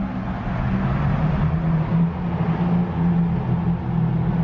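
2015 Dodge Charger SXT's 3.6-litre V6 running steadily at low speed through its new aftermarket Flowmaster exhaust, a deep even exhaust drone heard from inside the cabin in a road tunnel.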